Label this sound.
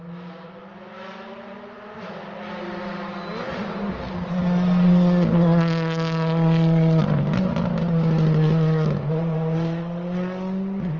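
rally car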